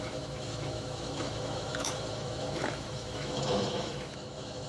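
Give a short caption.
Paper bag rustling and crinkling as it is pulled open and handled, with irregular sharp crackles.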